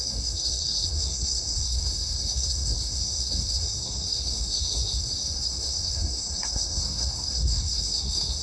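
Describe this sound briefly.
Steady, high-pitched chorus of insects such as crickets chirring without a break, over a faint low rumble.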